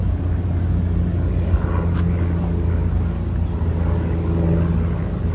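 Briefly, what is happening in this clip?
Steady high-pitched drone of insects, over a low steady rumble from the distant motorboat's engine across the water.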